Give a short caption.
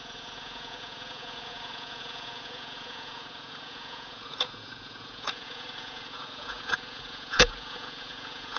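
Enduro motorcycle engine running at a steady, even speed while riding, heard close from the bike.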